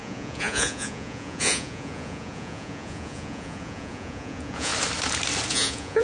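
Crumpled brown kraft packing paper crinkling and rustling as a cat plays in it: two short rustles early, a longer stretch of crinkling about four and a half seconds in, then two sharp knocks near the end.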